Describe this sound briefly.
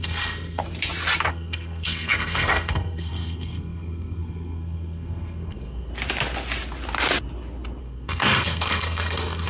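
Hands handling food packets and kitchen items on a marble countertop: plastic packaging crinkling and tearing, with a series of taps and knocks as things are set down.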